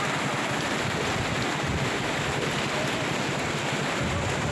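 Steady rushing of a river in flood, fast brown water churning over its bed, with a few low bumps.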